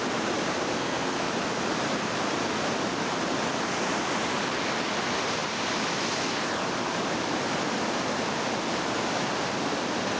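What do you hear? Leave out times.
Large waterfall cascading into a pool: a steady, unbroken rush of falling water.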